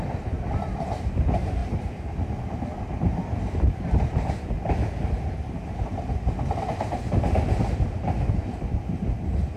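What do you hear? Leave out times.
Passenger train carriage running along the track at speed, heard through an open window: a steady, loud rumble of wheels on rails with scattered light clicks and rattles.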